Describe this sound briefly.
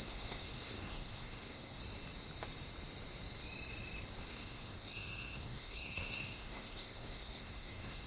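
Steady, high-pitched chorus of night insects in tropical rainforest.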